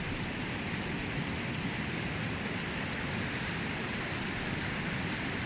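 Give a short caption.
Shallow mountain river rushing over stones in a riffle: a steady, even rush of water.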